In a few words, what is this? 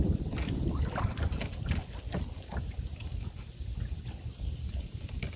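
wind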